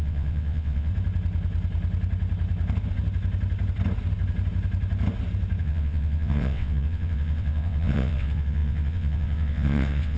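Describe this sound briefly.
ATV engine running with a steady low drone while the quad rides over a rough dirt trail.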